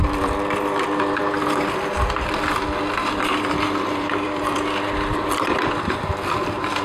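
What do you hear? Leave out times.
Omega Juice Cube 300S horizontal slow juicer running with a steady hum while its auger crushes beet strips, with frequent irregular cracks and snaps as the pieces break up. The pulp regulator is set to maximum back pressure.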